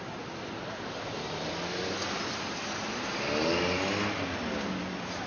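Street traffic noise with a motor vehicle passing by: its engine note climbs and then drops in pitch as it goes by, loudest about three and a half seconds in.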